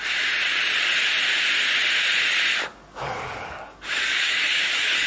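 Direct-lung draws on a Blaze Boro tank in a Blaze AIO vape, its 0.3-ohm coil fired at 60 watts: a steady airy hiss of air rushing through the airflow and coil. Two long pulls of about two and a half seconds each, with a short exhale between them about two and a half seconds in.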